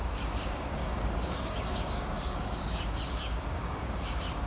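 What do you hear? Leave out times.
Outdoor ambience.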